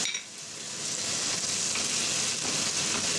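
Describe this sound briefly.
Grated carrot and onion sizzling in oil in a frying pan, with tomato sauce being stirred in by a wooden spatula.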